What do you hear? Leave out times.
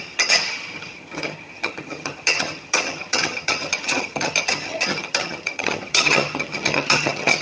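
Screws being tightened into the handle plate of a steel security door.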